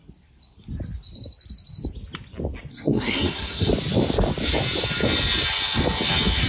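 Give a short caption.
Wind buffeting the microphone.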